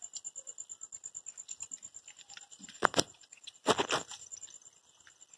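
Cats licking and chewing food from a hand, with an insect chirping steadily and fast. Two loud sudden scuffs about three and four seconds in.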